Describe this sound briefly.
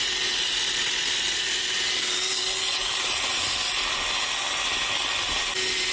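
Cordless drill with a cleaning attachment running steadily against a rusty iron valve handwheel.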